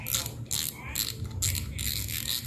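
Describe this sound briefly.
Used Shimano Alivio 2500 spinning reel being handled.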